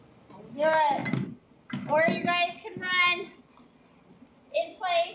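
A woman speaking in short phrases with brief pauses between them; no other sound stands out.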